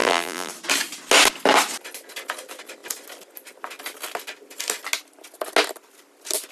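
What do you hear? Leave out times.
Solid wooden blocks knocking and clacking as they are set down on a wooden board and tabletop and bumped against one another: a string of sharp, separate knocks at an uneven pace.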